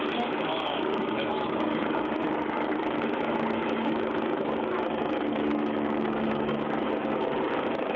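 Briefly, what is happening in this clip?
Dragon 38, a Sécurité Civile EC145 rescue helicopter, flying low overhead: a loud, steady hum made of several tones that drift slightly in pitch as it moves about. Voices can be heard under it.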